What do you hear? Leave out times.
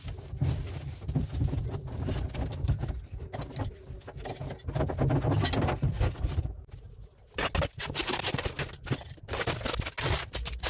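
Irregular scraping and knocking of a knife blade worked over a marble-effect panel on a granite countertop, coming in bursts with short pauses.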